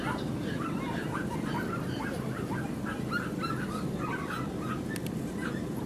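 Several dogs yapping and barking in short, rapid calls, many to the second, over a steady low background noise.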